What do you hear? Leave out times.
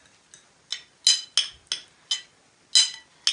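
Metal spoons clinking and scraping against china plates while people eat, in irregular bursts of sharp, ringing clinks.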